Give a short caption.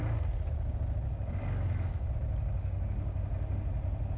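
CFMoto CForce 1000 ATV's V-twin engine running steadily while riding, with bursts of clatter and knocks several times over.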